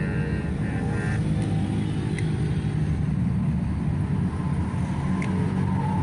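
Steady road traffic: a continuous low engine rumble from vehicles running on the road beside the stall. A couple of faint sharp clicks sound over it, the second about five seconds in.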